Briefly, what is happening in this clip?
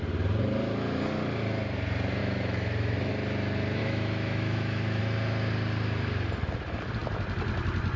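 Polaris 900 Crew side-by-side's engine running steadily as it drives.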